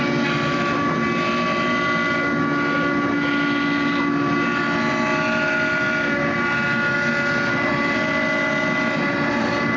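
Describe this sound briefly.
CNC router running while its spindle and end mill cut out clear thermoformed plastic trays: a steady machine whine made of several held tones.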